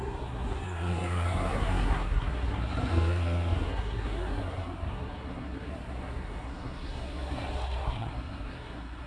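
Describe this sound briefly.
Road traffic on a busy street: a steady low engine rumble, with about five cars and heavier vehicles passing in turn, each one swelling and fading.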